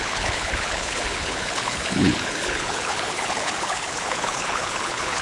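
Small forest stream running over stones, a steady rushing trickle, with a brief low hum about two seconds in.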